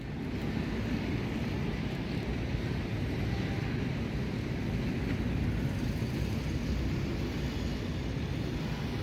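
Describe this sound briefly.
Steady outdoor city background noise with a hum of traffic.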